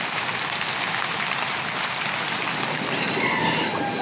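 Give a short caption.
Water trickling and running.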